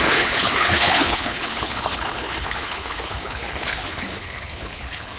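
Water gushing out of an outlet into a net full of caught fish, a steady rush that drops to a quieter, lower level after about a second and a half.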